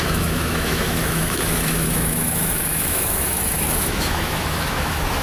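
Wind rumbling steadily on the microphone, with a soft click of a plastic hook box being handled near the start.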